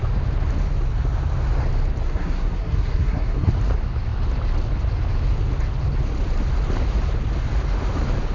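Steady rumble of a Toyota FJ Cruiser driving through deep sand, with wind buffeting the microphone and a few light knocks.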